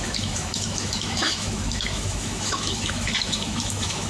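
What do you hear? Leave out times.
A Shiba Inu licking and eating from a stainless steel bowl: a steady run of quick, wet licking and smacking clicks.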